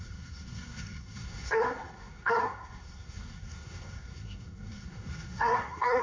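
Giant Schnauzer puppy barking: four short, high barks in two pairs, the first pair about one and a half seconds in and the second near the end.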